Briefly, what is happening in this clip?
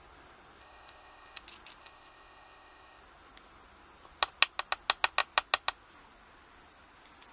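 Small metallic clicks from steel tweezers and the brass lock core as pins are worked out of a padlock core.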